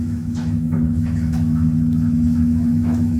Sound effects > Other mechanisms, engines, machines
Ascending elevator, and elevator´s door opening. Can be used for any type of gate opening or something creative.
opening, door, elevator